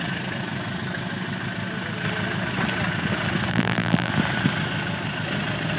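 Diesel railway engine idling steadily at a standing train, a low, even hum.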